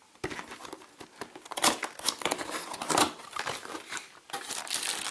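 Cardboard product box being opened and handled by hand: irregular rustling, scraping and crinkling of the packaging, starting about half a second in.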